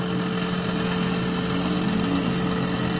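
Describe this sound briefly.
Metal-turning lathe running with a steady hum while a boring tool cuts the inside of a spinning piston blank.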